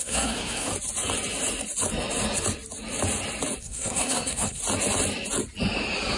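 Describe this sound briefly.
Gloved hand scrubbing wet carpet pile to work cleaning solution into a paint spot.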